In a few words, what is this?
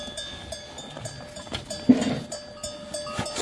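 goat bell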